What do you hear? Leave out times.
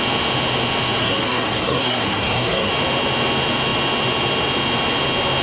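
Steady machinery noise: a constant rushing hum with a steady high whine running through it.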